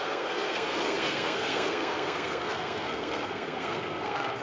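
Jet engines of four fighter jets passing low in formation: a loud, steady roar of engine noise.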